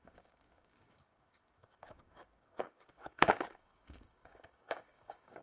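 Cardboard and plastic product packaging being opened by hand: scattered clicks, rustles and short noisy strokes, with a louder, longer stroke a little past halfway.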